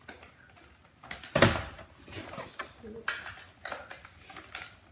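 Handling noise from a hockey helmet with a wire cage: a loud thump about one and a half seconds in, then several lighter knocks and rattles as it is turned over in the hands.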